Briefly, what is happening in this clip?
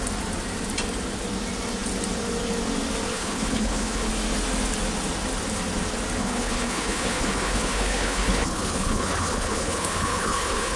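Scallion egg batter sizzling steadily on a flat-top griddle over a low hum.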